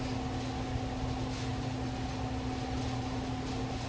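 A steady low hum from a running machine, like a fan or air conditioner, with a faint hiss over it. It holds an even level throughout.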